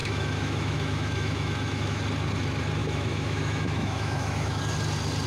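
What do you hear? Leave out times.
2002 Ford Ranger's engine idling steadily.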